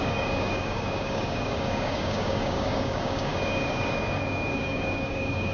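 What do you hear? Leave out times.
Cessna Grand Caravan 208EX's single turboprop engine and propeller droning steadily, heard inside the cockpit on final approach to land.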